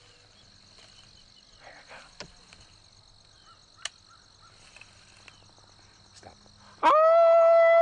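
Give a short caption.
A howl blown on a predator call to stop a running coyote.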